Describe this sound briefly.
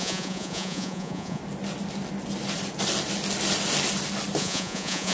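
Thin plastic shopping bag rustling and crinkling in repeated bursts as it is handled and clothes are pulled out of it.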